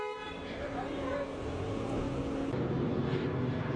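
A brief car horn toot, the loudest sound, over street noise and people's voices.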